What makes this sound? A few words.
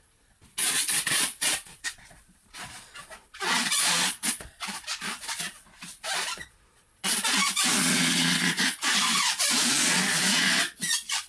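balloon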